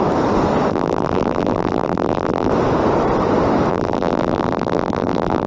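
Steady, even rush of ocean surf breaking on the beach, mixed with wind on the microphone.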